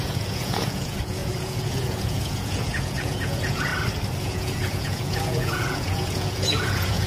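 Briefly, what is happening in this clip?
Birds chirping.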